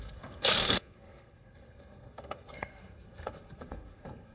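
Cordless impact wrench run in one short burst of just under half a second, loosening a bolt on a lawn tractor's steering gear during removal. After it come faint clicks and clinks of the bolt and small metal parts being handled.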